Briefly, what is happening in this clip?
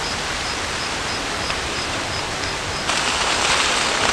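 Dry grass and brush burning in a wildfire.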